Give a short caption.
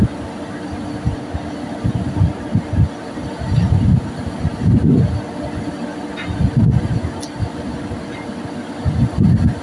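Wind buffeting the microphone in irregular low gusts, over a steady low hum from the ship's machinery.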